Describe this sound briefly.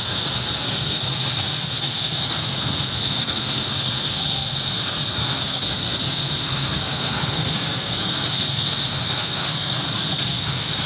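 Seismic shake table test rig running under an enclosure during an earthquake test: a steady, loud machine noise with a constant high-pitched hiss over a low rumble.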